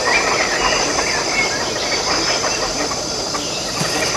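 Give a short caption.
Natural outdoor ambience: a steady, high insect drone over an even hiss, with scattered short bird-like chirps.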